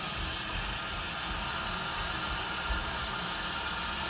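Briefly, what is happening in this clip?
Thin stream of water from a bathtub faucet running steadily into shallow water in the tub, a constant splashing hiss.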